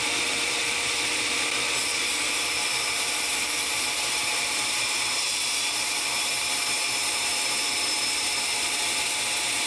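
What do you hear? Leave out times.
Cabinet table saw running at full speed with a steady whine while a flat workpiece is pushed along the fence through the blade.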